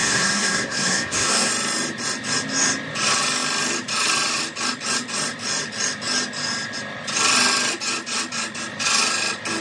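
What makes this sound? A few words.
wood scraping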